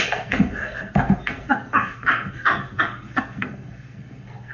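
Women laughing hard, a run of about three bursts of laughter a second that trails off a little under four seconds in.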